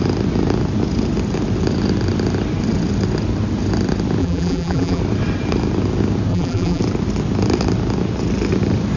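Domestic cat purring steadily, a low, even rumble.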